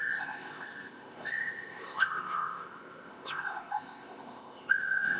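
A dog whining: about five high-pitched whines, each under a second long, one of them sweeping sharply upward, over a steady background hubbub.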